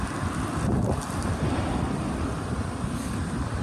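Wind on a phone microphone: a steady low rumble, with a brief louder swell about a second in.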